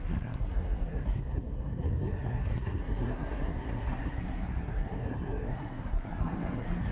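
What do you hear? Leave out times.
Freefall airflow rushing over a skydiver's helmet camera: loud, steady wind noise on the microphone.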